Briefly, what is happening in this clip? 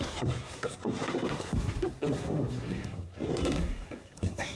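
Water splashing and sharp knocks against a small fishing boat as a thrashing chum salmon is hauled in with a landing net.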